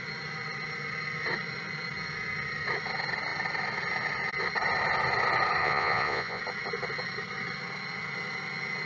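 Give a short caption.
CNC lathe cutting an aluminium cylinder-liner blank, boring and turning it, with a steady high-pitched whine of several tones over the machine's running.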